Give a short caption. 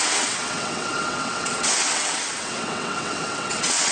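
MIG welder laying short stitch beads on frame-rail end cap plates.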